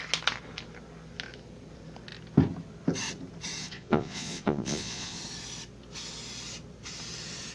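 Aerosol can of Krylon ColorMaxx gloss white spray paint hissing in several bursts with short breaks, starting about three seconds in, as a thick coat is sprayed into a microwave's cavity. A few light knocks and ticks come before and between the bursts.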